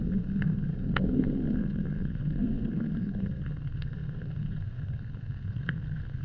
Kaliningrad, Russia, underwater
another point od underwater sound exploration